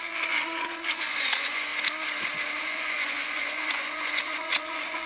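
Electric pepper grinder running steadily, its small motor whining at one fixed pitch as it grinds peppercorns, with a few faint clicks.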